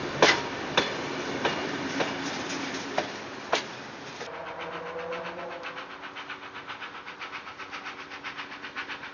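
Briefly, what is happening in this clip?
Heritage passenger carriages rolling over rail joints, with a clickety-clack of sharp wheel clicks.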